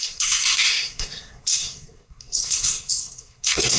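Computer keyboard keystrokes, an irregular run of separate key clicks with a short pause a little past halfway.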